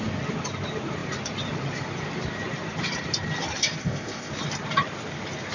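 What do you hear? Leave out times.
A Rubble Master RM 80GO tracked impact crusher running steadily with a low hum, with scattered sharp clicks and ticks over it.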